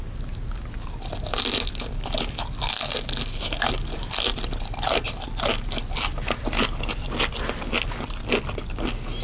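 Biting and chewing the hard shell of a deep-fried Japanese spiny lobster (chicken shrimp): a few loud crunches starting about a second in, then a steady run of smaller crackles as it is chewed.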